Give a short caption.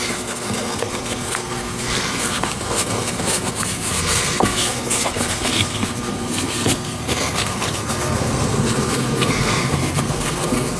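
Fingers rubbing moisturizing cream into the leather lining of a baseball glove: faint rubbing and handling of the leather, with a few soft clicks and taps, over a faint steady hum.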